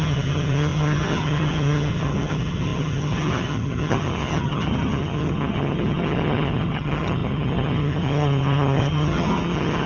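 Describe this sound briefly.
Yamaha SuperJet stand-up jet ski's two-stroke engine running hard, its pitch rising and falling several times as the throttle works through the race course, over a steady rush of water spray and wind.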